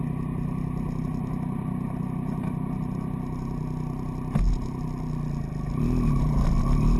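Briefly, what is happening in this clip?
Triumph Street Triple's inline three-cylinder engine idling steadily.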